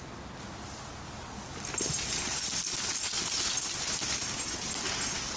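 Hooves of a small group of deer clattering and scuffing on gravel and dry ground as they bolt, a rapid irregular patter that starts about one and a half seconds in and fades near the end.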